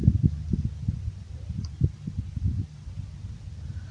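Wind buffeting the microphone on an open hilltop: an uneven low rumble that swells and dips in gusts, with a couple of stronger thumps.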